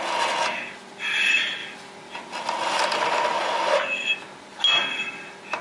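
Scriber of a dial height gauge scratching a layout line into a steel block as the block is slid across a granite surface plate, in about three scratchy strokes. A sharp knock about four and a half seconds in is the loudest sound.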